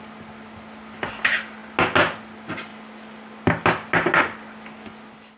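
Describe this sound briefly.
Light clicks, taps and knocks of metal screen clamps being handled, slid off a phone and set down on a desk.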